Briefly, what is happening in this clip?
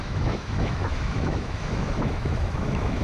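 Wind buffeting the GoPro Hero5's microphone on a moving gravel bike, over the rush of tyres on wet pavement.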